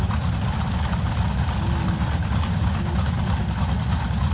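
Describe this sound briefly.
The two piston engines of a Dassault Flamant, SNECMA Renault 12S inverted V12s, running steadily together on the ground with their propellers turning.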